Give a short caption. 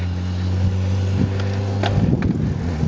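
Wind buffeting a bicycle-mounted camera's microphone as a road bike rolls along.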